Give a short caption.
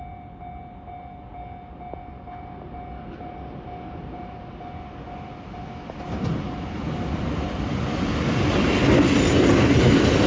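Level-crossing warning bell ringing steadily as a single repeating tone, while a 521 series electric train approaches.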